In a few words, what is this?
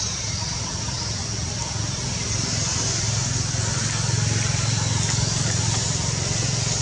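ambient noise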